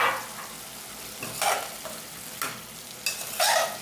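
Chopped kale stems, bacon and calabresa sausage sizzling in a pot over high heat as the last of the cooking liquid boils off, with a spoon scraping through them in about four short stirring strokes.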